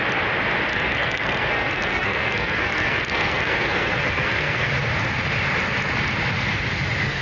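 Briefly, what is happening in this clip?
Jet engine noise from a landing Boeing 747's four engines, loud and steady.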